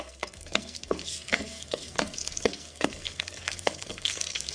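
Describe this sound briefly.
A wooden spatula stirring whole spices, bay leaves and raisins in hot oil in the aluminium inner pot of a Geek Robocook electric cooker on sauté. There are repeated clicks and scrapes of the spatula against the pot over a faint sizzle, with a low steady hum underneath.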